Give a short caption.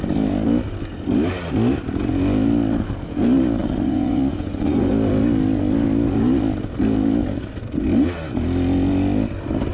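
Dirt bike engine being raced off-road, revving up and easing off again and again, with clatter and knocks from the bike through the rough terrain.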